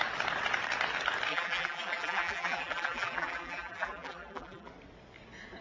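Audience applause, individual claps standing out, fading away over about five seconds.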